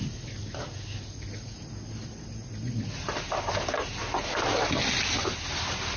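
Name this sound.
rustling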